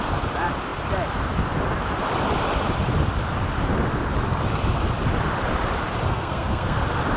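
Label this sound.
wind and waves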